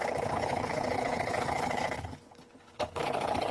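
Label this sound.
drywall saw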